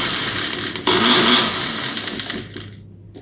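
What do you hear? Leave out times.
Personal bullet-style blender, its empty cup pressed onto the motor base, running in separate runs.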